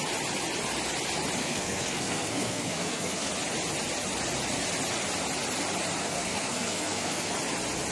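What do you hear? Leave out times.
Loud, steady rush of a fast, muddy river in flood.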